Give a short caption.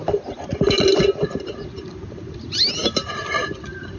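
Phone handling noise.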